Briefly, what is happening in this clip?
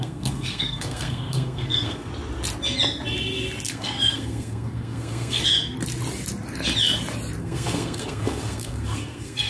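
Close-up mouth sounds of chewing a fried prawn pakora: wet clicks and short lip smacks, many times over, above a faint low hum.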